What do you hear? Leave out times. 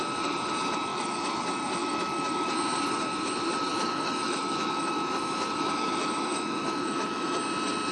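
CH-47 Chinook tandem-rotor helicopter running on the ground with its rotors turning: a loud steady rush with a high steady whine.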